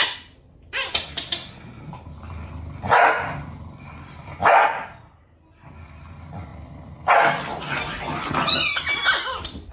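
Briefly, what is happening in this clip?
Corgi barking in sharp, separate barks.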